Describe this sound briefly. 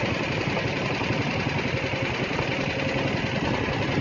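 A small boat's engine running steadily, with a fast, even pulsing beat.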